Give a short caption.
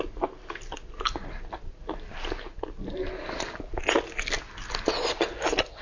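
A person biting into and chewing a large soy-marinated prawn, with wet smacking mouth sounds and many crisp little crunches and clicks throughout.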